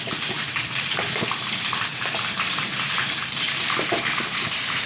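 Water running and spattering out of an open PVC pipe fitting, a steady hiss, with a few light clicks as a plastic PET bottle is screwed onto the fitting.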